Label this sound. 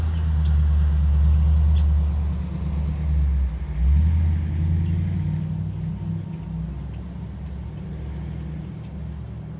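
motorboat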